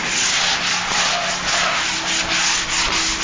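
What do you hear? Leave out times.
Chalkboard duster rubbing across a chalkboard to erase it.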